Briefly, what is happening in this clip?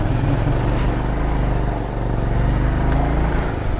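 Motorcycle engine running as the bike rides slowly over a rough gravel and stone track.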